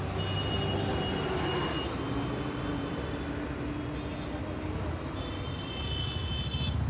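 Roadside traffic noise: vehicle engines running with a steady low hum, a slowly falling engine tone, and brief high tones about half a second in and again near the end.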